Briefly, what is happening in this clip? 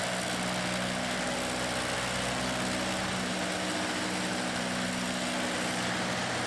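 Antique farm tractor engine running hard while pulling a weight sled, a steady engine note whose pitch wavers a little.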